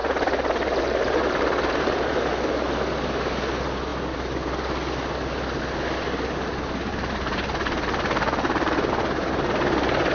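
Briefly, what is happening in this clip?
Royal Navy Merlin Mk2 (AgustaWestland AW101) three-engined helicopter hovering low: steady rotor and turbine noise that swells and eases slowly in loudness as the helicopter shifts position.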